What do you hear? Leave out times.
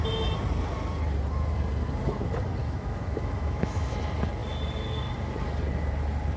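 Motorcycle engine running steadily while riding, a constant low rumble.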